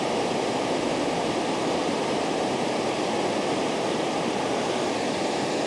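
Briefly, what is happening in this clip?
Steady rushing of the lower falls of the Amnicon River, water pouring over the rock ledge.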